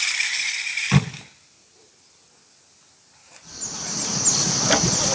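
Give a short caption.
Dense metallic rattling of the log-hauling cable rig's pulley and winch gear, fading and ending in a single thump. After a short gap, a steady high-pitched insect buzz with faint clicks follows.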